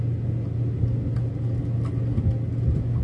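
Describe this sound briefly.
A steady low mechanical hum, like a motor running, with faint scattered clicks from hands working cord and thread.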